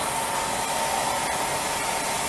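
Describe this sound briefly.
Spray-tan turbine machine blowing solution through a hose-fed spray gun, together with a handheld blow dryer drying the tan: a steady, continuous rush of air with a steady whine.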